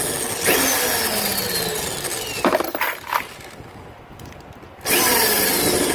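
Power drill spinning a World's Finest Trimmer cutter as a .223 brass case is pressed in and trimmed to length, a grinding, whirring run whose whine slides down in pitch. It stops about two and a half seconds in, a few clicks follow as the case is swapped, and the drill starts again about two seconds later on the next case.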